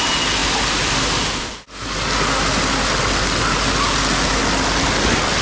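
Steady rush of splashing, churning water as a surge of water pours through a water-park pool. It cuts out for a moment about one and a half seconds in, then carries on.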